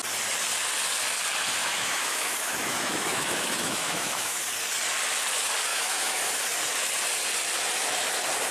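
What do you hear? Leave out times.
Flexity Outlook streetcar rolling past and pulling away, mixed with passing road traffic and wind rushing on the microphone. The noise eases off.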